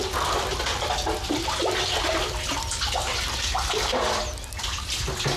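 Water splashing and dripping back into a shallow well as a submersible drainage pump is hauled up out of it on its cord, with uneven splashes and drips and one louder splash about three and a half seconds in.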